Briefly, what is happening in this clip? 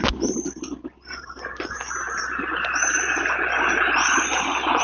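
Small birds chirping over and over in short, high notes above a steady street hum.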